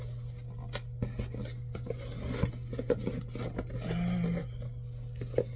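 Hands working at a cardboard box, with small scrapes, taps and rubbing as the sides and flaps are tried for an opening. A steady low hum runs underneath.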